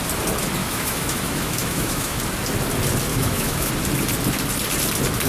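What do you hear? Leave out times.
Steady rain mixed with the whoosh of a ceiling fan.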